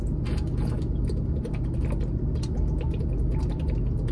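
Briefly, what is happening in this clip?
A person gulping water from a plastic bottle, with small irregular clicks and crinkles from the bottle and the swallowing, over a steady low hum inside a car.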